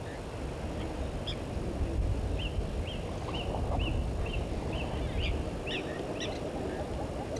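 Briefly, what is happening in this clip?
Wild birds calling: a string of evenly spaced repeated notes that runs into a fast rattling series.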